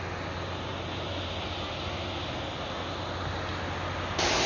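Steady low machinery hum under a broad, even outdoor noise. About four seconds in, the sound cuts abruptly to a louder, brighter noise.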